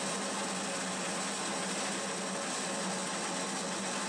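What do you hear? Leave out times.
Remet GX100 roller grain crusher running under load, its electric motor and rollers crushing whole grain. It makes a steady low hum under a dense, even hiss of grain being crushed.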